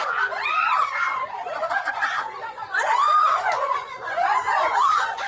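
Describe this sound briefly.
A group of people laughing and squealing.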